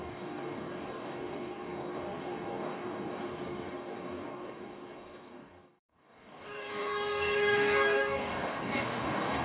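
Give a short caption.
Outdoor ambience with a low steady drone holding several tones.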